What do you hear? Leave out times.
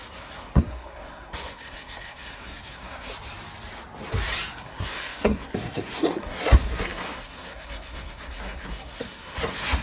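Scrubbing at stubborn grime with a Mr. Clean Magic Eraser sponge: irregular rubbing strokes against the surface.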